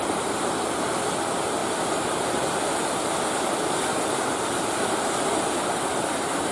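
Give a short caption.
Big ocean waves breaking onto the beach.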